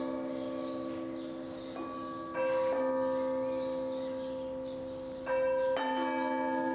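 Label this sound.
bell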